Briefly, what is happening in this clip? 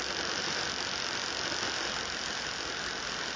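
FPV model aircraft's motor and propeller running steadily in flight, heard from the onboard camera with wind rushing past it. The sound swells and eases a few times.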